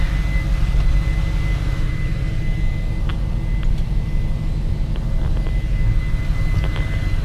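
Volkswagen Touareg's V8 petrol engine running at low revs, heard from inside the cabin as a steady low rumble, with a few faint clicks and a thin steady high tone over it.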